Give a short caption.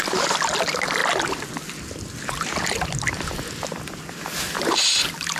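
River water gurgling and trickling, with three short swishing bursts.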